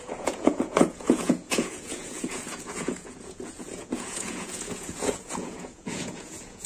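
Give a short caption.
Cardboard smartphone box being handled and closed, with plastic wrapping crinkling: a run of irregular light clicks, taps and rustles.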